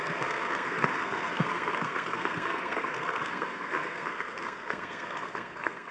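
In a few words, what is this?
applause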